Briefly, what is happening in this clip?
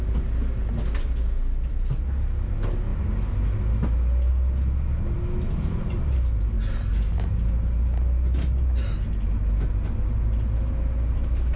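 City bus heard from inside the cabin: a steady low engine rumble with scattered knocks and rattles while it stands still.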